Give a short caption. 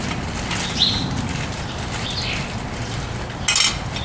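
Light clicks and rustles of grill parts and packaging being handled and sorted.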